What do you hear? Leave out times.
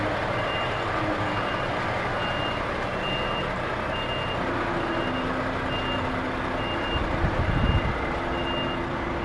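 A lorry's reversing alarm beeping at an even pace over the truck's engine running as the truck backs up.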